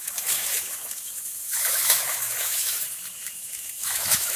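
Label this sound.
grass rustling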